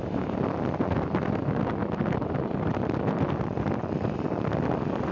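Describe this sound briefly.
Wind buffeting the microphone of a moving motorcycle, over the steady running of its engine.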